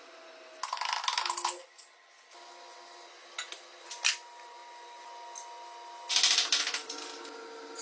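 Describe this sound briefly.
Metal engine parts of a Honda CG125 being dismantled with a power tool: several bursts of tool noise.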